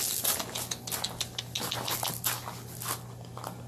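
Rottweiler puppies moving about on a concrete floor: scattered light clicks and scuffs of small claws and paws, thinning out near the end, over a low steady hum.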